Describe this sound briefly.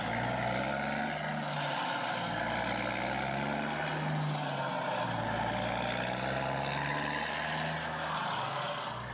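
Heavy truck engine running steadily.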